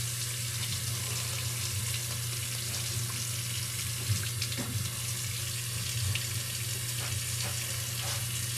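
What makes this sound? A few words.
water tap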